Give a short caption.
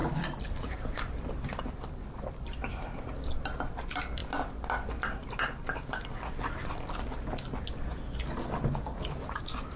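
Close-miked eating: chewing mixed with spoons and chopsticks clinking and tapping on ceramic bowls, many small clicks with a few sharper clinks standing out.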